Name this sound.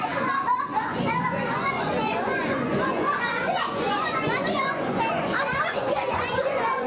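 children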